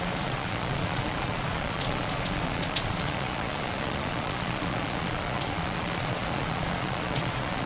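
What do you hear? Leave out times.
Steady rain falling on a wet brick patio and lawn, an even hiss with scattered sharp ticks of single drops landing close by.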